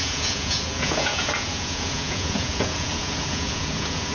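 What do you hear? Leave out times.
Stir-frying in a wok over a gas burner: food sizzling steadily, with a metal ladle clanking and scraping against the wok now and then.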